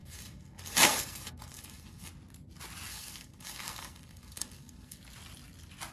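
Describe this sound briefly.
Plastic cling wrap pulled off its roll and torn off.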